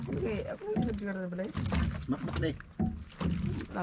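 People talking, their words not clearly made out, over a low steady hum.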